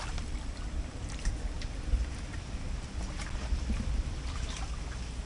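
Water sloshing around a person wading waist-deep through a muddy channel, with a few faint small splashes over a steady low rumble.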